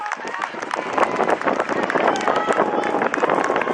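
Spectators at a baseball game talking and calling out at once, many overlapping voices.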